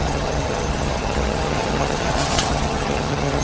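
Steady background noise with a low hum, and one short hiss about two seconds in.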